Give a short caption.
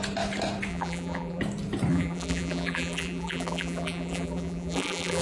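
Eating noodles with chopsticks: chewing and lip-smacking clicks.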